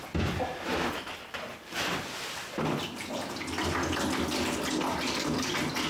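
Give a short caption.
Three thumps.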